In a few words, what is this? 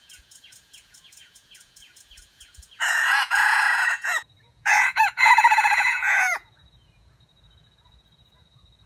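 rooster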